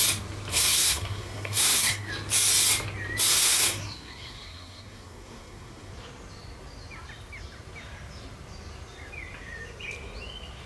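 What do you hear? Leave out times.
Aerosol spray paint can fired in about seventeen short bursts of hiss in quick succession, coating the plane parts.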